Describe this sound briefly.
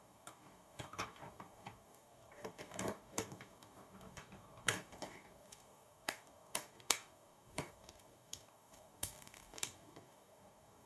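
K'nex plastic rods and connectors clicking as they are snapped together by hand: a string of sharp, irregular clicks.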